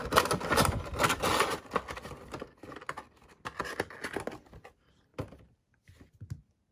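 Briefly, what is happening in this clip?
Cardboard box and clear plastic insert of a Funko Pop vinyl figure being handled and opened: rustling, scraping and clicking of the packaging.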